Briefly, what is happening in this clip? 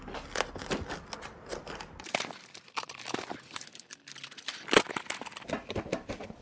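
A fabric egg-crate grid being fitted onto a softbox: irregular rasping tears of hook-and-loop fastener and cloth rustling as the edges are pressed on and pulled around the corners.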